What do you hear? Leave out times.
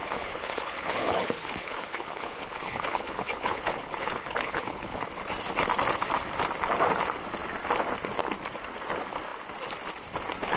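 Mountain bike rolling down a rocky, leaf-strewn trail: tyres crunching over stones and dry leaves, with a steady clatter of knocks and rattles from the bike.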